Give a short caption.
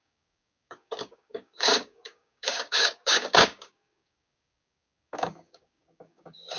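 Bursts of rapid clicks and knocks from a cordless drill-driver and screws as the side panel of a Honda EU3000is generator is screwed back on. The sound comes in two spells.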